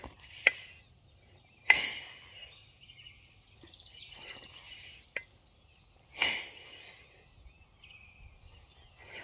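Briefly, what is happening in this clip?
Two 24 kg kettlebells being jerked in a steady set.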